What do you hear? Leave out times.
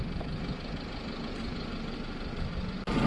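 Car engine idling with a steady low rumble as the tyre rolls on asphalt.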